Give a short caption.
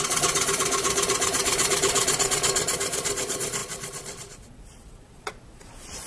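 Woodturning gouge cutting into a spinning wooden bowl blank on a lathe.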